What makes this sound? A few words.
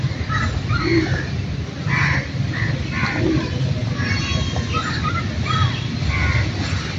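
animal calls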